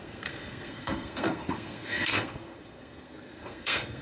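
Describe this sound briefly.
Corrugated metal roof sheets knocking and clanking at irregular moments, about six knocks in all.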